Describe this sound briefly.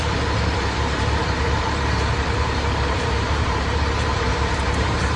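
A fire engine's engine idling steadily: a continuous low hum with faint steady tones above it.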